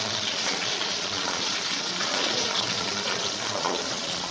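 Hot oil sizzling and bubbling steadily as a whole steamed chicken deep-fries in an aluminium pot.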